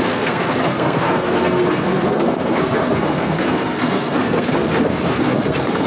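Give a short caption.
Miniature railway train running along the track: a steady rumble with a dense clatter of small clicks from the wheels on the rails.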